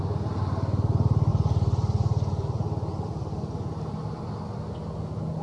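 A passing motor vehicle's engine, growing louder to a peak about one and a half seconds in and then slowly fading away.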